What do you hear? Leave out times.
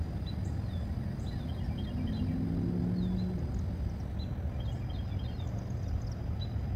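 Gusty wind rushing over the microphone.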